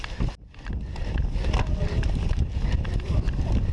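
Wind buffeting the microphone over a steady low rumble, with the rattles and knocks of a cyclocross bike being ridden hard over bumpy, rutted grass. The sound drops out briefly about half a second in.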